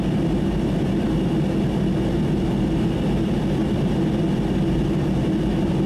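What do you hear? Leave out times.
Jet airliner taxiing, heard from inside the passenger cabin: a steady engine and cabin hum with a thin high tone above it, unchanging throughout.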